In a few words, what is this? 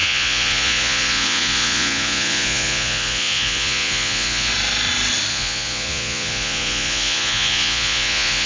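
disc sander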